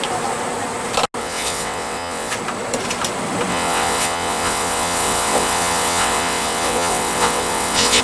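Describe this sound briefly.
Broth boiling in a steel wok, a steady bubbling hiss with scattered small pops and clicks.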